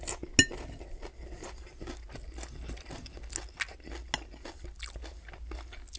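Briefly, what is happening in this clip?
Close-miked crunchy chewing of a mouthful of salad.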